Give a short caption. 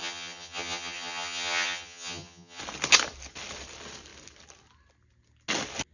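Plastic poly mailer torn open and its plastic contents handled: continuous crinkling and rustling.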